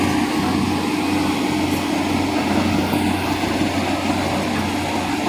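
Diesel engines of several Hyundai crawler excavators running with a steady low drone while they hold a coated steel pipeline on slings during lowering-in to the trench.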